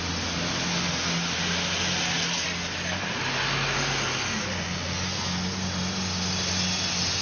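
A motor vehicle engine running steadily amid street traffic, its low hum shifting briefly about halfway through.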